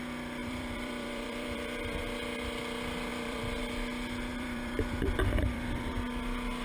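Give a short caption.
Steady motor hum at a constant pitch.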